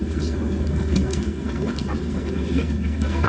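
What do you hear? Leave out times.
Siberian husky panting.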